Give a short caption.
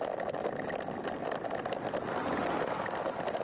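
Steady rush of wind and tyre noise on the microphone of a camera riding on a road bicycle at about 18 km/h.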